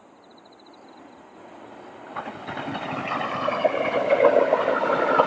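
Korail passenger train hauled by an electric locomotive approaching and passing: a rumble of wheels on rail that is faint at first and grows steadily louder from about two seconds in, with scattered clicks of wheels over the track.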